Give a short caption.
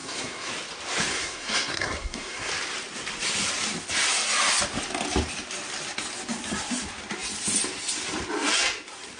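Plastic wrap and packing being pulled out of a cardboard box: irregular crinkling, rustling and scraping.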